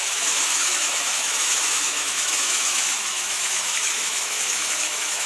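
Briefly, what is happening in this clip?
N-gauge model electric trains running on track: a steady mechanical rattle and hiss of the small wheels on the rails, with a faint motor whine underneath.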